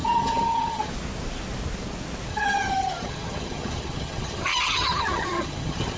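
Siamese kittens meowing three times: two thin, high mews about two seconds apart, then a louder, fuller meow about four and a half seconds in. A sharp click comes just before the end.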